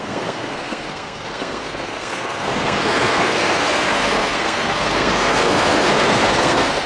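Surf washing on a beach, a steady rush of waves that fades in at the start, swells through the middle and fades away near the end.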